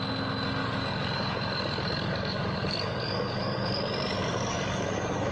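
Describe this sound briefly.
TSY rice combine harvester running.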